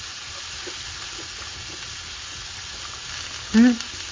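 Nettle and dandelion greens frying in oil in a pan, sizzling steadily. A short voiced sound comes about three and a half seconds in.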